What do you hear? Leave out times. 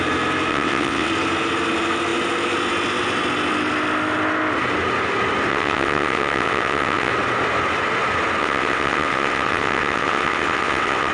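Car driving at highway speed heard at an open side window: steady heavy wind and road noise, with engine tones that slowly rise in pitch at times as the car accelerates.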